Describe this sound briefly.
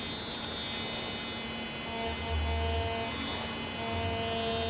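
DragonHawk Mast Archer wireless rotary tattoo machine running with a steady electric hum as the needle lines.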